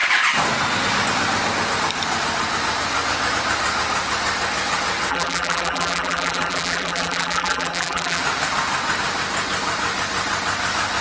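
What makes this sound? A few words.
motorcycle engine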